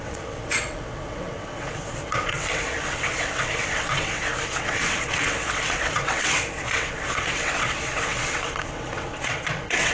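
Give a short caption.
Wire whisk stirring dry semolina moistened with oil in a bowl: repeated scratchy strokes, with the wires clicking against the bowl now and then.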